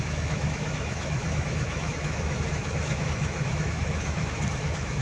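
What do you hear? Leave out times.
Truck's diesel engine running steadily at highway speed with tyre and road noise, heard from inside the cab.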